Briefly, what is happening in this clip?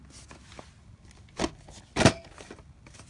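VHS tape cases being handled and set down on a surface: three short knocks.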